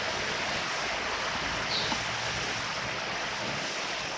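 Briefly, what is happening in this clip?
A caged white-eye (mata puteh) gives three short, high chirps over a steady hiss.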